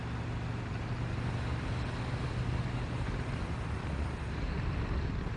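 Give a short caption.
Ducati Monster 1100 EVO's air-cooled L-twin running through a Competition Werkes GP slip-on exhaust while riding at steady road speed, over wind noise.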